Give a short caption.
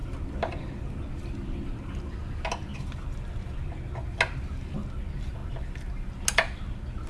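Brake fluid and air sputtering out of a clutch slave cylinder's bleeder, through a clear hose into a catch bottle, as the slave's piston is pushed back in: air being purged from the clutch hydraulics. A handful of sharp clicks, about six, over a steady low hum.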